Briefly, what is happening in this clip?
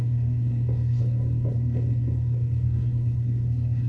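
A steady low hum throughout.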